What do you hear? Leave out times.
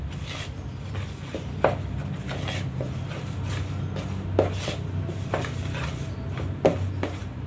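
Silicone spatula stirring dry rice and sago flour with an egg in a plastic bowl: a soft, continuous scraping and rubbing, with a few sharp knocks spread through it.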